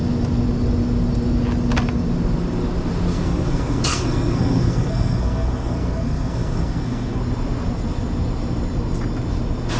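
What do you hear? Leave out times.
Steady low mechanical hum of commercial kitchen equipment, with occasional short clicks and taps as plastic sauce cups and a foam takeout box are handled.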